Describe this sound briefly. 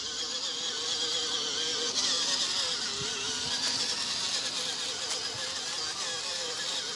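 Homemade PVC radio-controlled dump truck, loaded with soil, driving over dirt: its motor and gearbox whine continuously with a wavering pitch. A few clicks come early.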